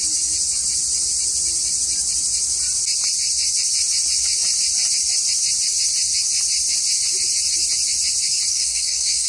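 Steady chorus of insects chirring high-pitched, with a fast pulsing texture.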